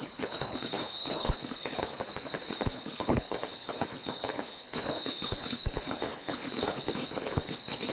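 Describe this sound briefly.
Fireworks display: a dense, steady hiss of ground fountains shot through with crackling.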